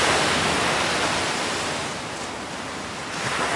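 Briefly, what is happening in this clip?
Atlantic surf: waves breaking and foaming water washing toward the shore.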